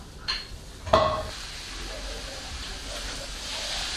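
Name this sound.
sizzling oil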